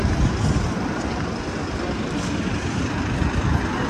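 Central London street noise: a steady low rumble of passing traffic under a general hiss of the busy street.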